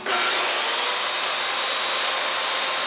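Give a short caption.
A 15-amp corded SKIL circular saw started up and running free.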